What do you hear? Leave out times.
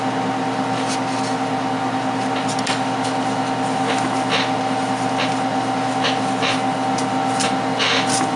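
Cloth rubbing over the glass back of a Samsung Galaxy S9 as it is wiped clean with alcohol, with faint scuffs and light taps. Under it runs a steady electrical hum.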